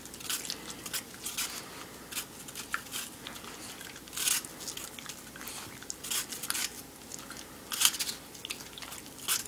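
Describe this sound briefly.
A dog biting into a hand-held raw apple and chewing the pieces.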